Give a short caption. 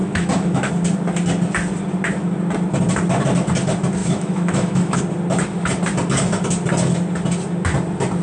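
Popcorn popping in a microwave oven.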